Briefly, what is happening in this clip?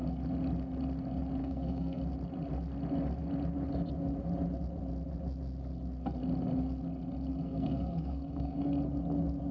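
Bicycle tyres rolling on an asphalt trail, a steady low rumble and hum picked up through a handlebar-mounted camera.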